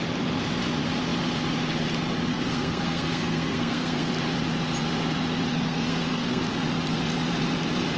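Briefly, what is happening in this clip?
Steady engine drone from the Bell 4206D tractor pulling a Soilmax stealth tile plow through the ground, laying drainage tile under load. Two steady low tones over a broad hiss, with no change in pitch or level.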